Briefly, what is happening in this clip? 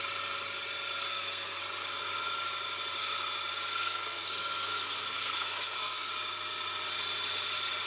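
A small wood lathe running steadily, with the motor's even hum under the scraping of a hand-held gouge cutting a spinning wooden tool handle.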